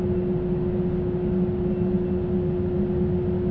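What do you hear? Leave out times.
Steady mechanical hum with a constant low tone, heard inside a stopped passenger rail car.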